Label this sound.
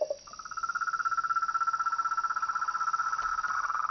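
frogs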